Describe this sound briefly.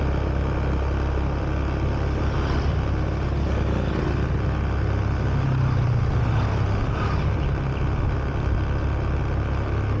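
Honda Beat scooter on the move: steady engine running under a heavy low rumble of riding wind on the body-worn camera's microphone.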